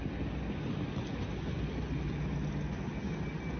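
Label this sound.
vehicle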